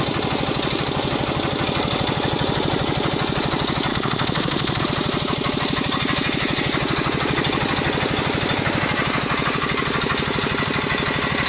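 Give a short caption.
Homemade air compressor running steadily: an electric motor belt-driving a single-cylinder piston pump, with a fast, even knocking beat.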